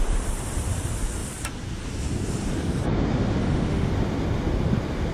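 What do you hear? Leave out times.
Wind buffeting the microphone over the steady wash of surf breaking on the beach.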